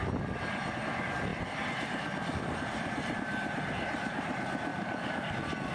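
Twin-turbine Mi-2 helicopter running on the ground with its main rotor turning: loud, steady engine and rotor noise with a faint high turbine whine.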